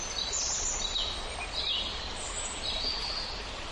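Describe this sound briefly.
Small birds chirping in short, scattered calls over a steady faint hiss.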